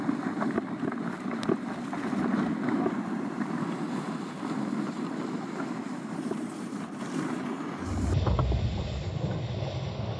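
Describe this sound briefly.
Plastic sled hissing and scraping over snow at speed: a steady loud hiss with scattered crunchy ticks, mixed with wind on the microphone.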